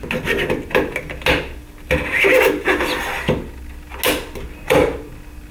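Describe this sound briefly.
An AR-15 buffer assembly being pushed into the stock's buffer tube.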